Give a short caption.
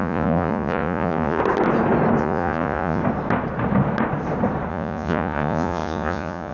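Fireworks display.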